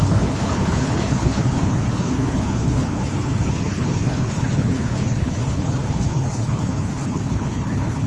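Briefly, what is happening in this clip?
Steady rushing and rumbling roadside traffic noise, slowly fading.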